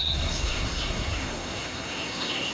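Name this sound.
birds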